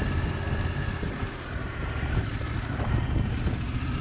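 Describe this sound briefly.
Motorcycle being ridden on the road: the engine runs with steady wind rush, a constant low rumble.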